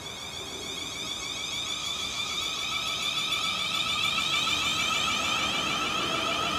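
Siemens Class 450 Desiro electric multiple unit pulling away from standstill. Its traction equipment gives a steady whine of several high tones over the rumble of the train, with a faint rising note near the end, growing louder as the train moves past.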